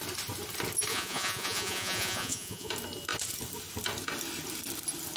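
Butter sizzling on a hot nonstick tawa as burger buns toast in it over a low flame, with scattered clicks and clinks against the pan.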